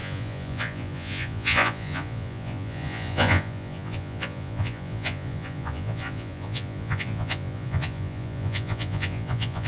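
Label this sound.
calculator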